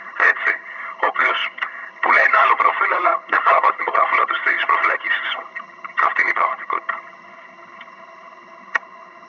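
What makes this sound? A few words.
telephone speech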